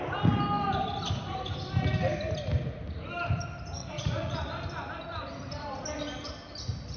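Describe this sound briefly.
A basketball being dribbled and bounced on a hardwood court during play, among players' and spectators' shouts and chatter in a large sports hall.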